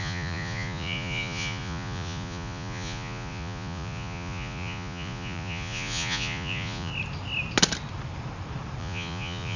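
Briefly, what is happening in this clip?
Small birds chirping in short repeated trills of varying pitch, over a steady low background hum, with a few sharp clicks.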